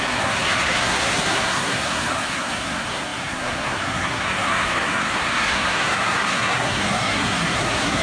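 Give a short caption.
Sea surf breaking on a sandy beach.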